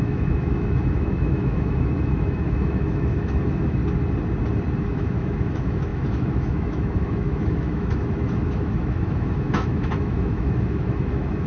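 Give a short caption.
Airbus A320 cabin noise: a steady, loud low rumble of the engines and airflow heard from inside the cabin.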